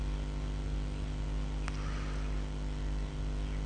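Steady low electrical hum with a stack of even overtones, the background noise of the recording setup, with a single sharp click about two seconds in.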